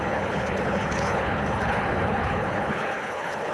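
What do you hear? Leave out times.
Steady drone of a moving vehicle heard from inside, with engine hum and rolling noise.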